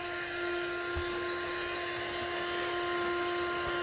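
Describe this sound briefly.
12-volt wet and dry vacuum cleaner running at a steady pitch, a motor whine over an airy rush of suction.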